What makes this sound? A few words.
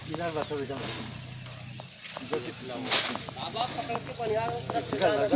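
snake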